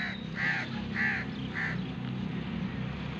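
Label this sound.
crow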